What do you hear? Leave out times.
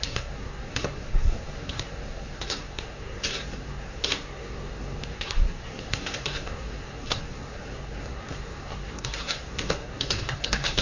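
Typing on a computer keyboard.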